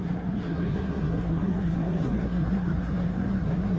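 Nagoya Municipal Subway Higashiyama Line 5050 series train running through a tunnel, heard from inside the front car: a loud, steady rumble of the train under way.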